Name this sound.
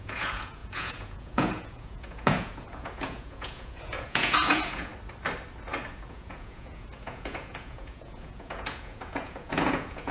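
ratchet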